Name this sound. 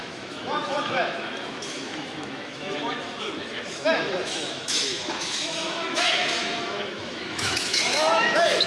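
sword clash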